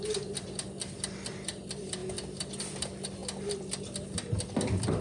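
Steady rapid mechanical ticking, about four or five ticks a second, over a faint steady hum; near the end two short louder sounds break in.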